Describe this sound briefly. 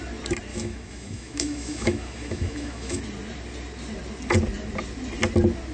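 Slime being squeezed and kneaded by hand, making irregular soft clicks and sticky pops.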